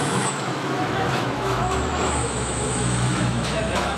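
Steady low rumble of a road vehicle's engine with traffic noise, the rumble growing louder about two seconds in.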